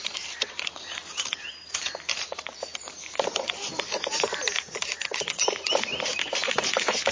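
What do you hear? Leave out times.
Irregular plastic clicks and knocks as a pressure washer's spray lance is pushed into its trigger gun and twisted until it locks tight.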